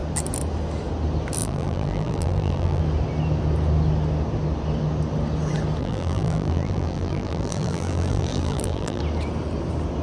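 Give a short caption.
River rapids rushing in a steady, even wash, with a low steady hum underneath and a few scattered sharp clicks.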